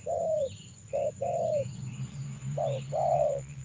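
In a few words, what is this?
dove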